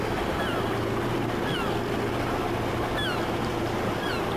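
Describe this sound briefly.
A boat's engine running with a steady low hum over wind and water noise.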